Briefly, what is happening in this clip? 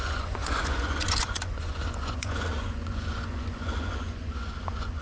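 Vehicle rolling slowly along a gravel road, a steady low engine and tyre rumble.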